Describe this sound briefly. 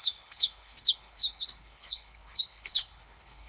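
Saffron finch singing.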